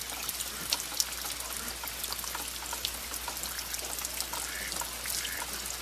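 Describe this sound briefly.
Steady rain falling with many small drips and ticks, while domestic waterfowl call: scattered calls early on.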